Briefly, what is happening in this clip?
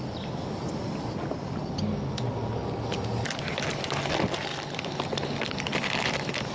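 Crinkling and rustling of plastic lure packaging and fishing gear being handled, with scattered sharp clicks and knocks.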